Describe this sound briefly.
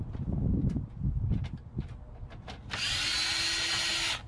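DeWalt cordless power driver with a Torx bit, spinning in two short bursts to back screws out of a burned computer case.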